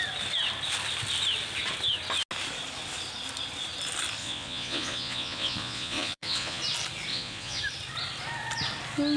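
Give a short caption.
Chickens clucking and calling in the background.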